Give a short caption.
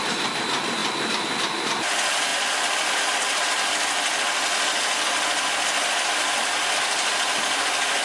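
Old woollen-mill machinery running: a carding machine, with its hopper feeder of raw wool and its open gear train, clattering steadily under a high steady whine.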